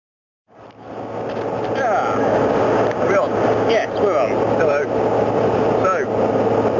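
Steady road and engine noise inside a moving car's cabin, fading in from silence about half a second in, with voices talking over it.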